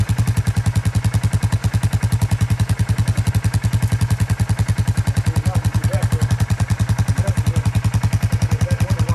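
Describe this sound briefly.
ATV engine idling steadily: a low, fast, even throb. Faint voices sound over it now and then.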